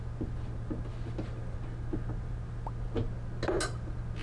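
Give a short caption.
Metal clinks and knocks of a small closet rod and its brackets being fitted and screwed up under a shelf, over a steady low hum.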